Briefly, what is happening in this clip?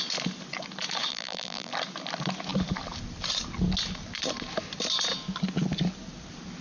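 A dog eating dry kibble and cucumber slices from a stainless steel bowl, with many quick, irregular crunches and clicks of chewing and of food knocking in the bowl.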